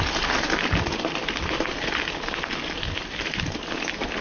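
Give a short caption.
Bicycle tyres crunching and crackling over a loose gravel trail.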